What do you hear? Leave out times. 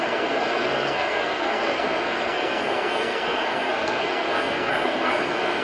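Steady road and engine noise inside a moving car's cabin, an even rushing hiss that holds level throughout.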